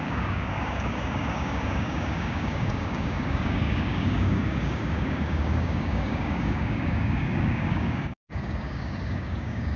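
Steady outdoor background rumble, with a brief cut to silence about eight seconds in.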